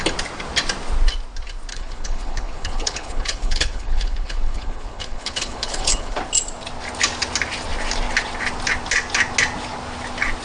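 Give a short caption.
Light metallic clicks and clinks from hand tools and metal parts being handled during an engine teardown.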